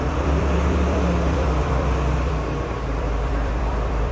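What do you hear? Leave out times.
An engine running steadily, a low rumble that holds even throughout.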